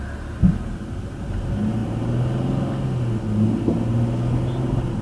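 Car engine pulling away from a stop and accelerating, heard from inside the car, with a steady low drone of engine and road. A single sharp knock about half a second in.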